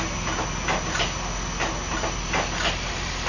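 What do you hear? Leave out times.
Makeup sponge dabbing concealer onto skin.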